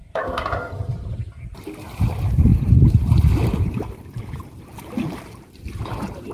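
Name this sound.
water splashing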